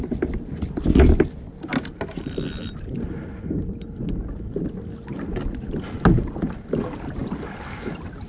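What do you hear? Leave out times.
Fishing from a kayak.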